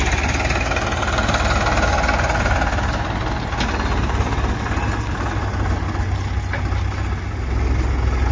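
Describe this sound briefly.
Diesel engines of a JCB 3DX backhoe loader and a Farmtrac tractor running steadily, with scattered knocks and clatter from the digging and loading.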